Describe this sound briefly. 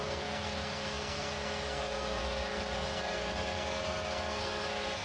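Hockey arena goal horn sounding as one steady chord, marking a home-team goal, over a cheering crowd.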